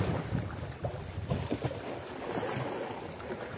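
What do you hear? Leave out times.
Wind buffeting the microphone over sea waves washing against shore rocks.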